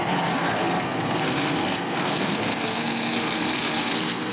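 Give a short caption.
2004 Bandit 280 wood chipper running and chipping branches as they are fed in: a loud, steady mechanical noise whose pitch shifts a few times as the load changes.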